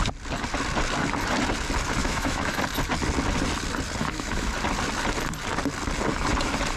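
Mountain bike rolling fast down a dirt forest trail: tyre noise over leaf-covered dirt and roots, with a constant stream of rattles, clacks and knocks from the bike.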